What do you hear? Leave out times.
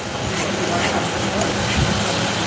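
A steady low hum of room noise, with faint talk in the background.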